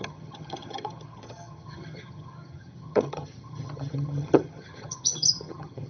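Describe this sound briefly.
Pneumatic brad nailer firing nails into wooden panels: several sharp shots.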